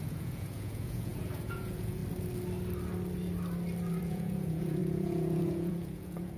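Vietnamese pancake batter (bánh xèo) sizzling in small pans over gas burners, a steady frying hiss. Under it a motor's engine hum swells from about halfway, is loudest shortly before the end, then eases off.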